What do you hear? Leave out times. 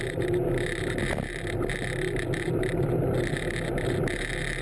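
Steady rush of wind and rolling noise from a blokart land yacht under sail.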